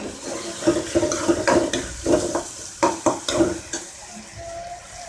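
Steel spoon scraping and clinking against a metal kadai as tomatoes and onions are stirred while they fry in oil, over a steady sizzle. The stirring strokes come in a quick run between about one and four seconds in.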